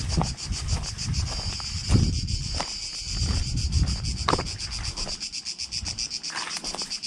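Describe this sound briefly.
A steady, shrill chorus of insects chirring high, with footsteps crunching on dry grass and loose stones as short clicks throughout.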